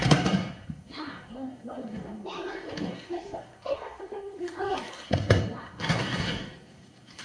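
Children's voices talking and calling out. Just after the start there is a loud clattering thump as a plastic Nerf blaster hits the floor.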